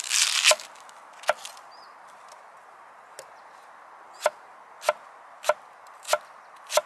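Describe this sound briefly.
Knife slicing a red onion on a wooden cutting board.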